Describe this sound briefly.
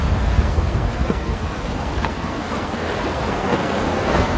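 Wind and waves at sea, a steady rushing with wind buffeting the microphone.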